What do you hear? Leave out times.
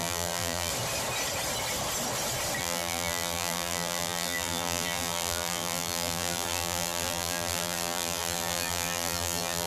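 A jaw crusher module running with a steady, unchanging mechanical noise that carries a faint high whine. No distinct crushing impacts or glass breaking can be picked out.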